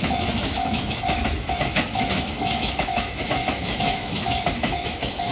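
Freight train container wagons rolling slowly past, with a low rumble and wheels clattering over rail joints; the last wagons clear near the end. Over it, a level crossing warning bell dings steadily about twice a second.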